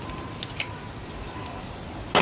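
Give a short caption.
A utility knife cutting and stripping the insulation off a short piece of wire: a few faint sharp clicks and scrapes.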